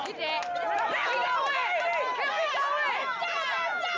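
Sideline spectators yelling and cheering during a punt return, several high-pitched voices shouting over one another without let-up.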